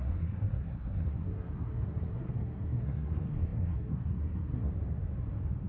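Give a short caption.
Boeing 737-700 BBJ's twin CFM56-7 jet engines at takeoff thrust during the takeoff roll.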